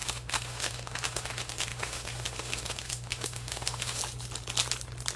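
Snack bag crinkling as it is handled, a continuous irregular crackle of packaging, over a steady low hum.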